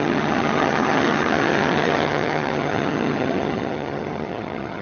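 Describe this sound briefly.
Class 150 Sprinter diesel multiple unit with squealing brakes as it draws into the platform.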